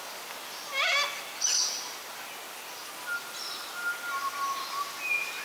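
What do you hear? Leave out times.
Bush ambience with bird calls.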